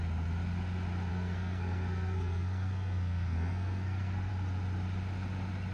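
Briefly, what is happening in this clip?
Heavy diesel engine of earthmoving machinery running steadily with a deep, even hum.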